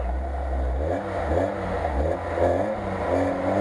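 Lada Niva's engine revving as the 4x4 works through a deep muddy rut, its pitch rising and falling again and again over a deep rumble.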